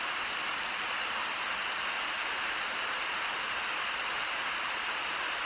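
Steady, unchanging hiss of cabin noise inside a car driving slowly.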